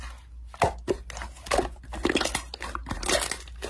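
Hands kneading, folding and squeezing soft yellow slime, giving irregular sticky pops and crackles.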